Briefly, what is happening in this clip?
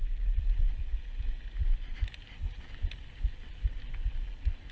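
Mountain bike rolling over a dirt and gravel surface, heard through a bike-mounted action camera: a steady low rumble of tyres and wind on the microphone, with scattered clicks and rattles.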